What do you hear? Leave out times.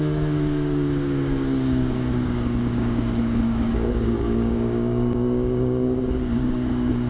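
Kawasaki ZX-10R's inline four-cylinder engine running at low revs in traffic, its pitch slowly falling and rising several times as the throttle is eased on and off, with a steady rush of wind noise.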